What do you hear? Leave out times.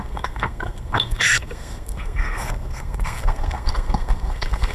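A person eating close to the microphone.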